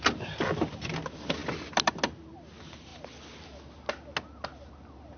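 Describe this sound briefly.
A run of sharp clicks and knocks in three short clusters, like switch and handling clicks, over a low steady hum.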